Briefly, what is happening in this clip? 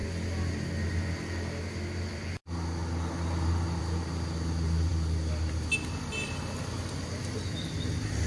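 Road traffic passing.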